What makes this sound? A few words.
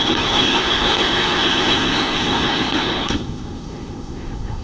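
vape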